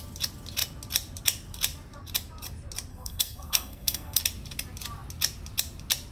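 Ratcheting screwdriver clicking in an even rhythm, about three clicks a second, as it turns a battery terminal screw in a UPS battery pack.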